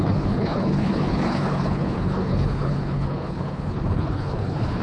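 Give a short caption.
Ocean surf breaking and washing over shoreline rocks, with wind rumbling on the microphone.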